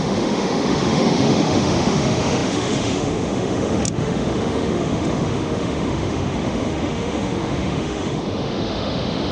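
Ocean surf washing in and out around the angler's legs, a steady rushing that swells a little early on, with wind on the microphone. A single brief click about four seconds in.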